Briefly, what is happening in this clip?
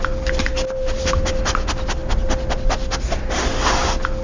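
A dog panting as it runs, over constant rubbing, clicks and a low rumble from a camera jostling close to the dog's body. A faint steady tone holds throughout.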